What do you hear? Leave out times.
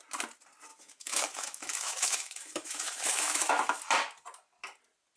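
Plastic wrapping being peeled off a metal trading-card tin and crumpled.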